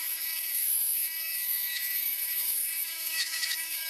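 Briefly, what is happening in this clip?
Handheld rotary tool whining at high speed as its small bit grinds at the rusty pocket knife.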